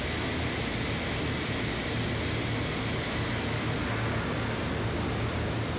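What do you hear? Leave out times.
Steady, loud industrial machinery roar with a low hum underneath, the constant running noise of a steel fabrication shop.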